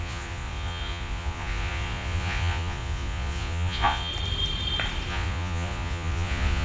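Hand rubbing butter into flour in a bowl: soft, gritty crumbling and rustling. A faint high tone sounds briefly about halfway through, just after a light tap.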